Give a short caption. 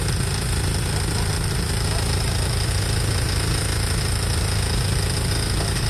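Fishing boat's engine running steadily, a low, fast-pulsing rumble.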